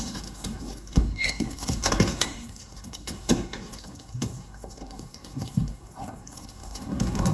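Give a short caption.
Kitchen faucet running into a stainless-steel sink while small parrots bathe under the stream, splashing and flapping their wings in the water. The splashes come as many short irregular slaps over the steady patter of water on the steel.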